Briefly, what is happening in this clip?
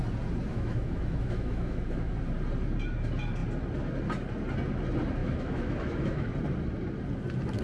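Mine-train ride cars rolling along their track: a steady low rumble with a hum and a few light clicks.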